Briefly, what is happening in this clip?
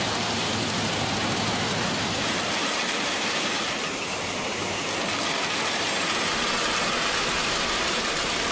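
A track renewal train working on the line: steady heavy machinery noise with rail-wheel and metal handling sounds.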